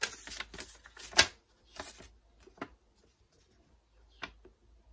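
A sheet of paper being handled and rustled: a quick run of crisp crackles in the first two seconds, the sharpest about one and a half seconds in, then a few scattered ticks.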